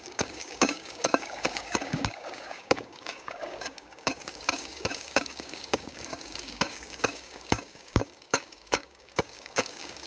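Small wooden-handled hand hoe chopping and scraping into dry sandy soil, a quick, irregular run of sharp strikes, about two to four a second.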